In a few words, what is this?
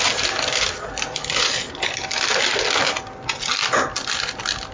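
paper wrapper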